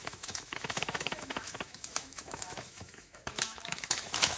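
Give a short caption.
Soda crystals poured from a box into a cup, a dense rattling patter of crystals hitting the cup.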